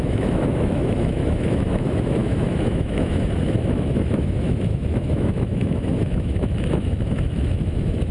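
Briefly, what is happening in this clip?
Steady wind noise buffeting the camera microphone of a mountain bike rolling down a dirt and gravel road, mixed with tyre rumble over the surface.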